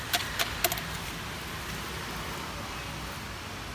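A run of sharp metallic clicks, about four a second, stopping about half a second in, over a steady low rumble of road traffic.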